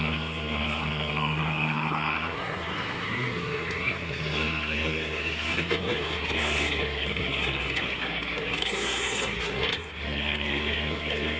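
Komatsu PC200 hydraulic excavator's diesel engine running steadily under load while it works soil, its note shifting slightly as the hydraulics are worked and dipping briefly about nine and a half seconds in.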